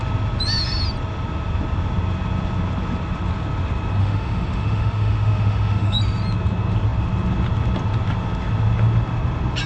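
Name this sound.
bird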